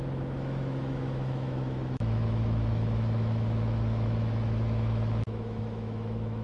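Light aircraft's engine and propeller running steadily, heard from inside the cabin of a small high-wing single-engine plane. The steady drone cuts abruptly twice, about two and five seconds in, and comes back each time at a slightly different pitch.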